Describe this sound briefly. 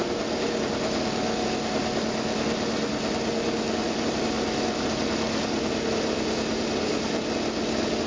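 Tyrrell 001's Cosworth DFV V8 racing engine idling at warm-up.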